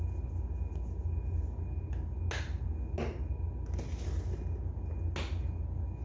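Three sharp plastic clicks as seasoning shakers are handled, capped and set down on a tiled countertop, over a steady low hum.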